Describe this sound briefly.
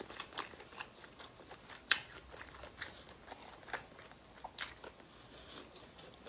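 Close-miked eating.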